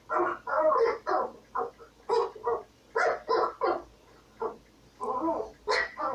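Small dog barking over and over in short, sharp barks, roughly three a second, some coming in quick runs.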